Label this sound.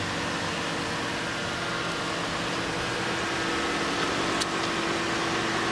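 car engine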